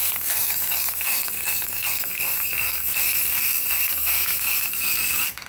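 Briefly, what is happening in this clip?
Aerosol can of yellow spray paint hissing as a first coat goes onto a metal license plate.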